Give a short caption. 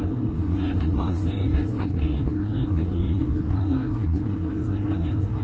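Truck engine and road noise heard inside the cab while driving, a steady loud drone with a constant hum that holds one pitch throughout, with intermittent talking over it.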